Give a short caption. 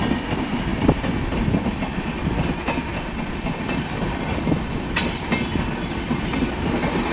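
An express passenger train running through the station at speed close by: a loud, steady rush and clatter of coach wheels over the rails.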